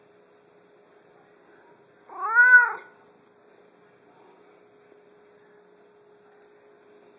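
Savannah cat giving a single meow about two seconds in, under a second long, its pitch rising and then falling.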